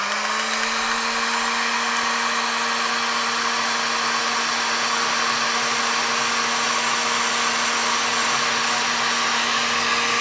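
Hot-air heat gun blowing on heat-shrink tubing over a coax cable's PL259 connector. Its fan motor is just reaching full speed at the start, then runs steadily: a steady hum over the rush of hot air.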